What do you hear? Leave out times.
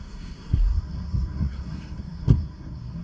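Handling noise on the camera.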